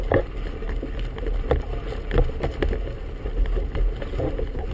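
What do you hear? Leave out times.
Steady low rumble of wind and choppy water around a committee boat's hull.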